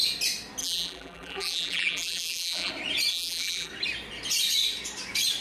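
Caged small parrots chirping and squawking without a break, a run of short high-pitched calls about two a second.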